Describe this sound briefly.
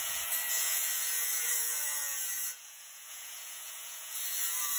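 Angle grinder with a cut-off wheel cutting through steel drip edge flashing.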